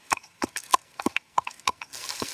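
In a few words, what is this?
frying oil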